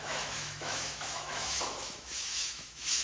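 Stiff broom bristles scrubbing a wall in repeated back-and-forth strokes, roughly two a second, with a sharper, louder stroke just before the end.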